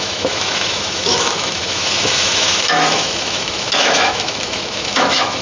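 Food sizzling steadily on a hot Blackstone flat-top griddle, with metal tongs clacking sharply against steel three times.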